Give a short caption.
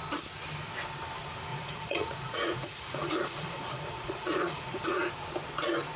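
Cordless drill boring holes through laminated particleboard panels, in a series of short, loud bursts as the bit cuts in and is eased off.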